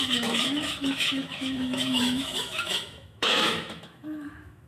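Metal spatula scraping and stirring around an oiled wok, with one loud clank about three and a half seconds in.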